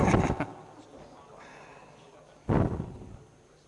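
Two loud knocks close to the microphone, the first a quick cluster of bangs, the second about three seconds in, dying away quickly.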